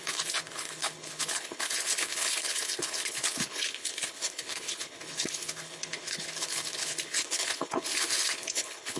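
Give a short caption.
Plastic postal mailer crinkling and rustling as it is handled, cut with scissors and torn open, with many sharp snips and clicks.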